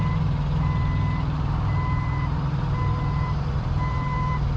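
Forklift backup alarm beeping steadily, about one beep a second, as the forklift reverses under load, over the steady low drone of an engine running.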